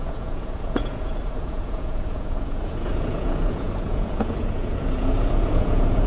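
A motor vehicle's low, steady rumble, growing louder near the end, with two sharp clicks.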